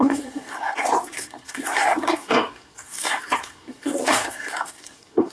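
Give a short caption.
Wooden spatula stirring thick, stringy cheese-sauced macaroni in a non-stick pan.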